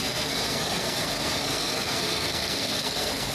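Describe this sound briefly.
BK-30 computerized quilting machine running, its Pfaff 1245 sewing head stitching steadily as it is driven across the framed fabric. There is a steady high whine.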